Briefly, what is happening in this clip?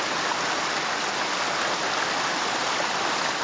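Steady, even rushing of water, with no calls from the bird.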